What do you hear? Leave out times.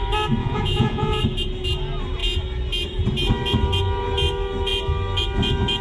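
Several car horns honking at once, some held steady and some tapped in quick repeated beeps, over the low sound of slow-moving car engines.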